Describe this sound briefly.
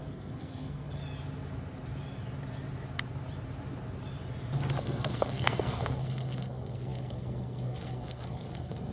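Rabbits nibbling leaves off a leafy branch.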